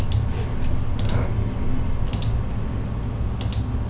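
Computer mouse button clicking four times, about a second apart, each a quick double click of press and release, over a faint steady low hum.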